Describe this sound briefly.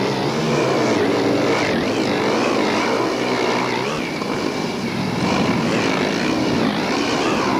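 Several single-cylinder speedway motorcycles racing, their engines running hard in a continuous buzzing drone that rises and falls in pitch as the riders open and close the throttle through the bends.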